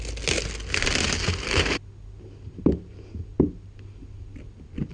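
Plastic wrapping crinkling and tearing as it is pulled off a new plastic hard case; the crackling stops abruptly about two seconds in. Then come two sharp clacks and, near the end, a couple of lighter clicks from the hard case being handled.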